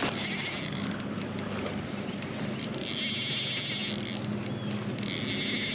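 Fishing reel ratcheting in three spurts of rapid clicking while a fish is on the line and the rod is bent.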